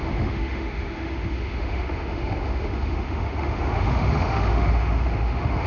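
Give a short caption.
Class 37 diesel locomotive's English Electric V12 engine running as it pulls away slowly with a coach in tow, with a steady low rumble throughout.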